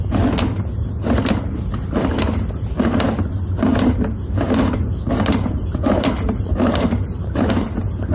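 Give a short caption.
Sewer inspection camera cable being reeled back out of a mainline pipe.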